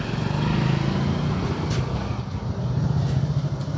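A steady low engine hum, with a single sharp click about one and a half seconds in.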